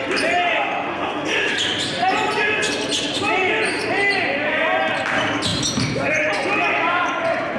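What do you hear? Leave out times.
A basketball dribbled and bouncing on a hardwood court, with players' and bench voices calling out, all echoing in a large gym.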